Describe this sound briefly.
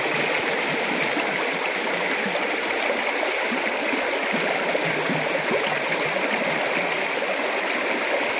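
Shallow, fast stream flowing over rocks: a steady rushing and rippling of water that does not change.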